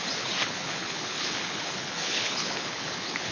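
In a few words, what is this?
ambience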